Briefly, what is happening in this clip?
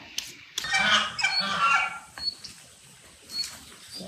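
Scattered sharp clicks and knocks.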